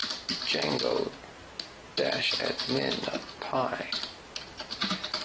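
Computer keyboard typing in short runs of quick keystrokes, with low mumbled speech between them.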